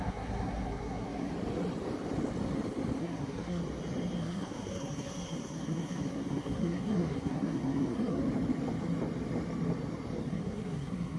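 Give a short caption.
Thameslink Class 700 electric multiple unit running into the platform.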